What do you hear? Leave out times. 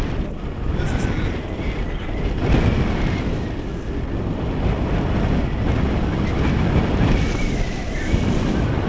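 Airflow buffeting the microphone of a camera carried on a paraglider in flight, a loud, steady rumble with a thin high whistle that comes and goes.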